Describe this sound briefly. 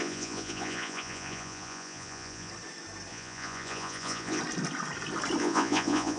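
Toilet being flushed, water rushing and swirling down the bowl in two surges.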